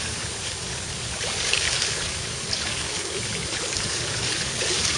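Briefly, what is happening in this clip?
Small waves washing in on a pebble beach, several hissing swells.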